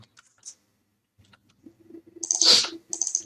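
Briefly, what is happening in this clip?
Computer keyboard typing: scattered, irregular keystrokes.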